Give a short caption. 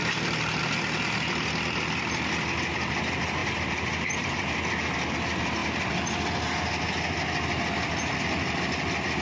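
Tractor-mounted combine harvester on a John Deere 5310 running steadily while it cuts the crop: a steady diesel engine drone mixed with the noise of the moving header and threshing gear.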